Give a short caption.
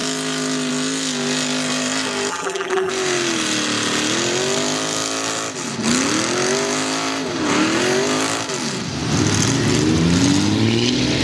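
Lifted mud truck's engine running hard through a mud pit.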